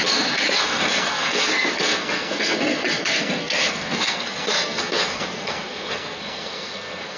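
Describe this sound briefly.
Renfe class 446 electric multiple unit rolling slowly through a yard, its wheels clicking and clanking over the rails.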